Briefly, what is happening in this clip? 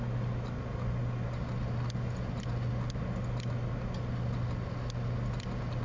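Steady low electrical hum from the recording setup.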